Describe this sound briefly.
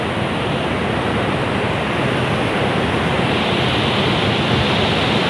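Wind buffeting a phone microphone outdoors: a steady rushing noise with an uneven low rumble.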